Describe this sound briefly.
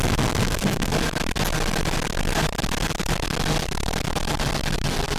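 Rally car's TDI turbodiesel engine driven hard, heard from inside the stripped, caged cabin. It runs very loud, its pitch climbing and dropping with gear changes, over heavy road and tyre noise.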